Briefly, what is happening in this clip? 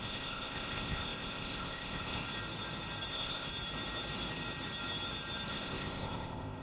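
Small altar bells ringing continuously in a bright, high-pitched jangle while the monstrance is raised in benediction.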